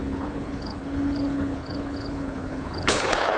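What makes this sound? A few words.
rifle shot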